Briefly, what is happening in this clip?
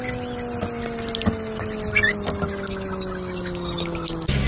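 Wooden spoon stirring thick sauce in a stainless steel pot: soft wet scraping with irregular light clicks and taps against the pot.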